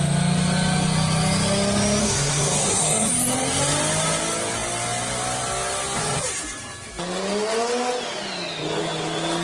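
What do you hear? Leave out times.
Tuned Mk4 Toyota Supras with turbocharged 2JZ straight-six engines running flat out on chassis dynamometers.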